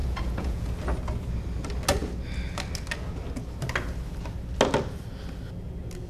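Scattered light clicks and knocks of people settling into chairs at a table and handling things in a small room, with two louder knocks about two and four and a half seconds in, over a steady low room hum.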